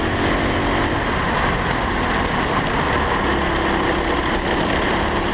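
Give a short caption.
Racing kart engine running under way on track. Its note climbs slowly and drops back several times as the kart speeds up and slows, over a heavy steady low rumble.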